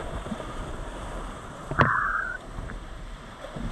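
Rushing whitewater of a flooded river heard from a kayak running the rapids, with low thuds of water and paddle strokes against the boat. About one and a half seconds in, a single sharp knock with a brief splash is the loudest sound.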